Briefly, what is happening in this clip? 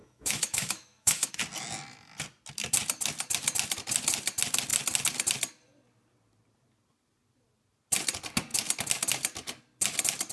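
Olivetti Lettera 32 manual portable typewriter being typed on.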